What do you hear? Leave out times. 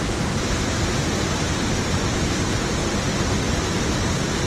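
Water pouring over a low concrete weir into a pool: a steady, loud rushing that doesn't change.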